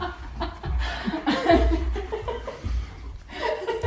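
A person laughing in short chuckles, with a little speech mixed in.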